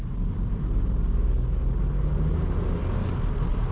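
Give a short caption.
Seat Ibiza's 1.0 TSI three-cylinder turbo petrol engine running on the move, with steady low tyre and road rumble.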